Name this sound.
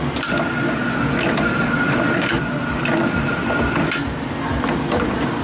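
can sealer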